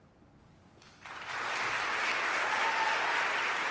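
Audience applauding: after about a second of near silence the clapping breaks out, swells quickly and goes on steadily.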